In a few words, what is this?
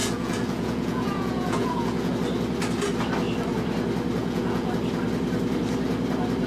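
electric motor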